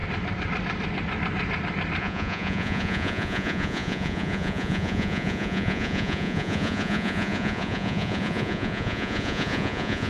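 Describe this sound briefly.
A diesel-hauled passenger train running along the line, heard from on board: a steady rumble and rattle of the coach wheels on the rails.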